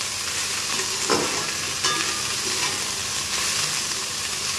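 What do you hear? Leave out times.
Shredded cabbage and green chillies sizzling steadily as they stir-fry in a stainless steel kadhai. A slotted steel spatula scrapes through the pan and gives a few sharp knocks against it.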